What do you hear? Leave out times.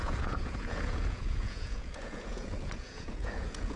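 Mountain bike, a 2021 Giant Reign Advanced Pro 29, ridden over dirt and sandstone: tyre rolling noise with scattered clicks and rattles from the bike. Wind rumbles on the action-camera microphone throughout.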